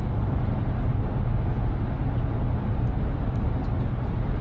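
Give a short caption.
Steady drone inside the cab of a 2018 GMC Sierra 1500 at highway cruising speed. Its 6.2-litre L86 V8 is running at about 2000 RPM in seventh gear under load, pulling an 8000 lb travel trailer, and is heard together with road noise.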